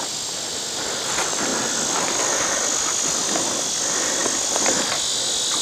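Steady high-pitched drone of insects, growing a little louder about one and a half seconds in, with faint scattered rustles and clicks of movement in dry leaves.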